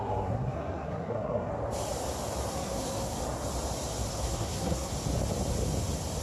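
Air hissing out of a Toyota Tundra pickup's rear tire through the valve stem as the tire is deliberately let down. The hiss turns suddenly louder and sharper about one and a half seconds in and then holds steady.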